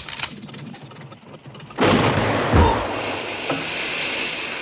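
A few faint clicks, then about two seconds in a sudden loud shotgun blast that runs straight into a steady hiss of water and steam spraying from the car's punctured radiator.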